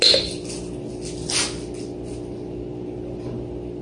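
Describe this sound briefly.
Small objects handled on a table.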